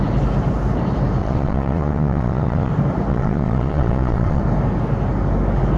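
Steady low hum and hiss of room noise, unchanging throughout, with no distinct knocks or clicks.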